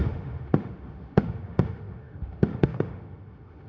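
Aerial fireworks shells bursting overhead: a string of sharp bangs, about seven in four seconds, the loudest right at the start and three in quick succession near the end.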